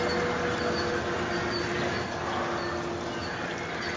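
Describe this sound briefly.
Outdoor night ambience: a steady hiss and a low hum.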